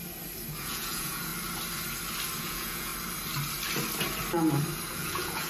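Bathroom tap running into a sink basin, rising about half a second in, with splashing as cupped hands scoop water to rinse face wash off. A brief louder sound comes about four and a half seconds in.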